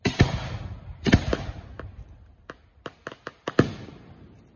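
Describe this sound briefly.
Aerial firework shells firing from mortar racks at close range: three loud booms.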